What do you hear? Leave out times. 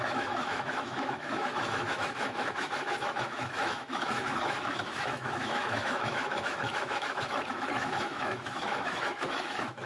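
Wire balloon whisk stirring used cooking oil and lye water in a plastic bucket: a steady scraping and swishing, with brief pauses a few times. This is the hand-mixing of cold-process soap batter on its way to trace.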